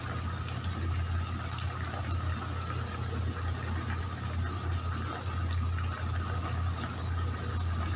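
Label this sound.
food in pan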